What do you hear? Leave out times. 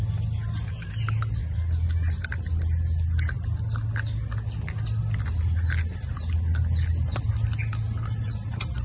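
Close-up chewing and lip smacking on chewy dried banana: many short wet clicks of mouth and teeth. Birds chirp behind it, over a steady low rumble.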